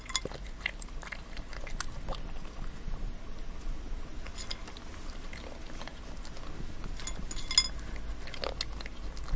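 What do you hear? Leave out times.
A cat crunching dry kibble from a ceramic plate, with clusters of sharp crunches and clicks against the plate.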